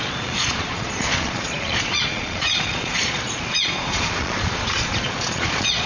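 Small birds chirping faintly, with short high chirps and quick falling notes repeated at irregular intervals.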